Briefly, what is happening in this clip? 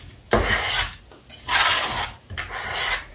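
A plastic spatula scraping spätzle dough back and forth across a perforated plastic spätzle grater plate, pressing it through the holes in a series of irregular rubbing strokes.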